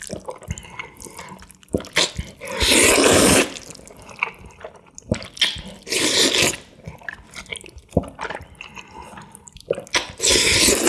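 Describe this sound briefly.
Jjajangmyeon noodles in black bean sauce slurped up from the container with chopsticks.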